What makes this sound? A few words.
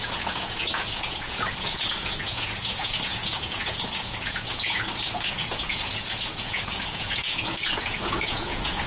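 dripping water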